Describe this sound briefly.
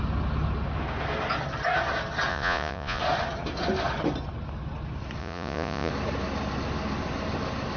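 A heavy diesel engine running steadily in the background, with people talking and scattered clicks and knocks.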